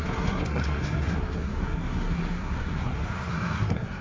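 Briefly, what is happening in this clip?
Cabin noise of a moving van: steady engine and road rumble.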